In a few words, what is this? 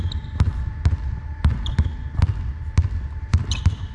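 basketball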